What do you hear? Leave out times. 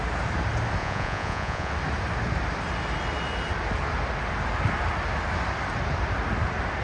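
Steady rumble and hiss of vehicle noise.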